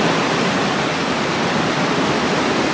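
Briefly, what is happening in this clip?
Fast brown floodwater of the Fitzroy River rushing and churning against a railway bridge's piers: a steady rushing noise.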